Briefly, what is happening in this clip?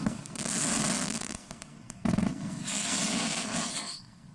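A 500-gram, 36-shot consumer fireworks cake firing its full sequence.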